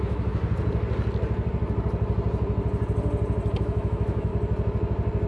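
Motor scooter engine running slow and steady, close to the microphone, with a rapid, even pulse.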